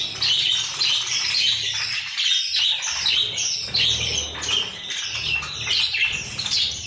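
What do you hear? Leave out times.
A flock of budgerigars chattering: many rapid, overlapping chirps and warbles from many birds at once, without a pause.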